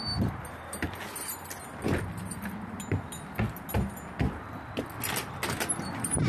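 Footsteps and knocks from a person walking with a phone in hand, about two a second, with a heavier thump about six seconds in as a door is passed through.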